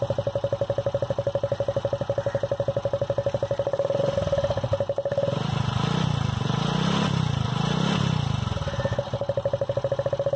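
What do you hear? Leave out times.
Motorcycle engine running with an empty aluminium drink can tied over the exhaust outlet, giving a buzzing tone that pulses with the engine's firing.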